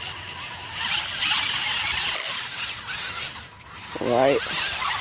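The electric motors and gear train of a homemade radio-controlled crawler whining as it drives backwards over grass and leaves, in surges of a second or two.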